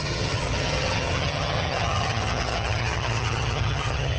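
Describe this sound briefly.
Władimiriec T-25 tractor's two-cylinder air-cooled diesel engine running steadily while mowing grass.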